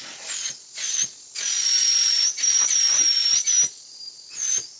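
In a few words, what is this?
upholstery extractor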